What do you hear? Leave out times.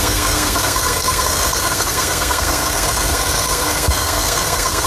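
Bosch Classixx 6 front-loading washing machine taking in water.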